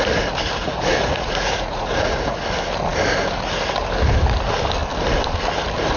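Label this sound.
breathing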